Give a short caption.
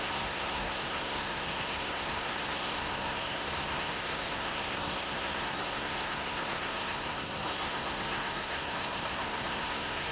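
Petrol Vauxhall Corsa C engine idling with a misfire while its fuel injector connectors are unplugged one at a time. Pulling cylinder 1's injector makes a clear difference to the running; pulling cylinder 3's makes none, marking cylinder 3 as the misfiring one.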